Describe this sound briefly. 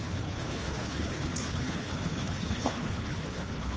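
Steady outdoor background rumble, strongest in the low end.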